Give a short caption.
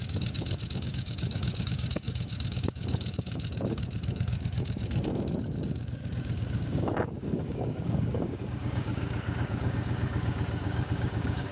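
Honda VTX 1300 Retro's V-twin engine idling steadily through its twin exhaust, with a few brief rises in revs along the way.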